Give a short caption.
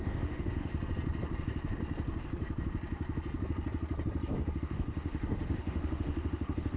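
Dirt bike engine running steadily at low revs while the bike jolts down a rough dirt trail, with frequent knocks and rattles from the bike and the handheld phone.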